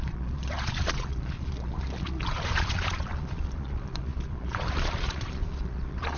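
Shallow lake water splashing and sloshing in four short bursts, over a steady low rumble.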